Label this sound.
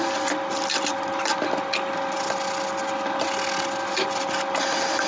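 dishes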